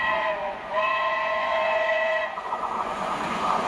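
Whistle of the BR Standard Class 7 'Britannia' steam locomotive: two blasts of the same several-note chord, the second about a second and a half long and cutting off sharply. It is followed by the steady running noise of the approaching train.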